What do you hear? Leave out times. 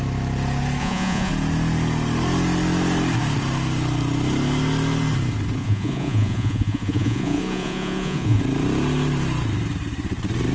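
Polaris Sportsman 450 ATV's single-cylinder four-stroke engine revving up and down again and again as the quad works through deep mud, the pitch rising and falling throughout.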